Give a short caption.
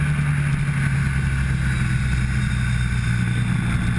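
Motorcycle engine heard from onboard at speed, running hard through a series of corners.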